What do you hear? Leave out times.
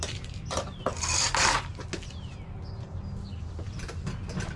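Hand work on white vinyl siding: scattered clicks, taps and scraping of plastic siding pieces and tools.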